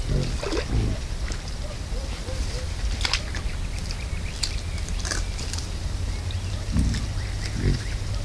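Wild boar grunting low four times, two about half a second in and two near the end, with a few sharp clicks of snapping twigs in between.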